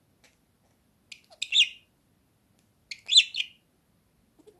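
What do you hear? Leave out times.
Budgerigar chirping.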